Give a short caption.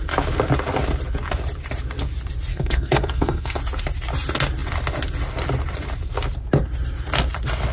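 Blocks of dyed gym chalk crushed and crumbled in bare hands over loose chalk powder: dry, crunchy crumbling with irregular sharp cracks as chunks break apart.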